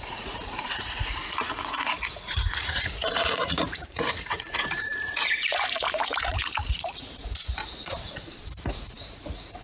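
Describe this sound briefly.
A hand net worked through shallow pond water: water swishing and dripping, with scattered sharp clicks and rattles of wet gravel in the mesh.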